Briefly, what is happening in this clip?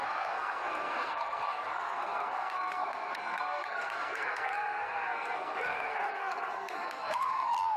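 MMA fight crowd shouting and cheering, many voices yelling over one another, with scattered sharp clicks.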